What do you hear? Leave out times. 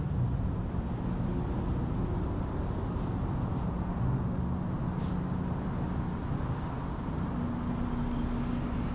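Downtown street traffic: vehicle engines running and passing.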